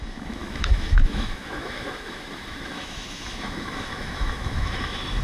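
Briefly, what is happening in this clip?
Snowboard sliding over groomed, tracked snow.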